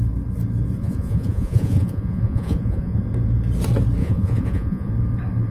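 A steady low hum, with a few faint clicks and taps over it.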